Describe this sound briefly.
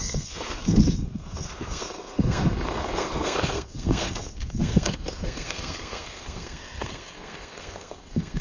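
Axial Capra 1.9 radio-controlled rock crawler working over granite: irregular knocks, clicks and scrapes of its tyres and chassis on the rock.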